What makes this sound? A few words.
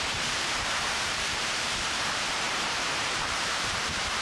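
wind noise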